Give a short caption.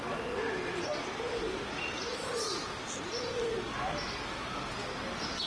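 A dove cooing.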